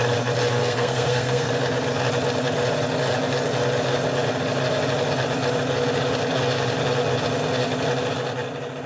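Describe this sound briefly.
The built-in bean grinder of a PowerXL Grind & Go Plus coffee maker grinding coffee beans: a steady motor whirr in two long runs.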